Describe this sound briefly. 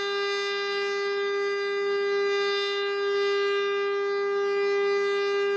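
Federal Signal STL-10 electromechanical warning siren sounding a steady tone at full speed during a test. The pitch holds level and does not rise or fall.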